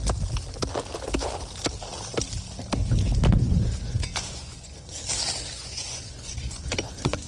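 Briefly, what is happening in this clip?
A long-bladed hand shovel digging a trap bed in dry field dirt and crop stubble: repeated chopping strikes and scrapes of the blade.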